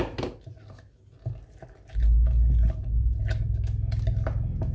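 Spatula stirring grated cucumber, garlic and dill into vegan cream cheese in a bowl: wet squelching and scraping strokes, with a few sharp clicks near the start and a steady low rumble setting in about two seconds in.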